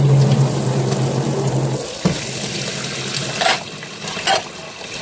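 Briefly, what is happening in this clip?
Kitchen tap running into a stainless steel sink.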